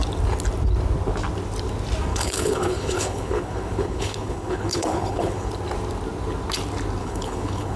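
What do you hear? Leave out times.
A person chewing and biting into bread close to a clip-on microphone, with a metal spoon scraping and clicking against a glass bowl of dip several times.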